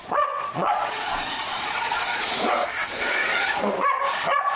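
Dog barking in short, high yips: two near the start and two more about four seconds in.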